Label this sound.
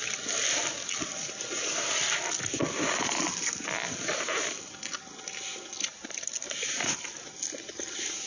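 outboard motor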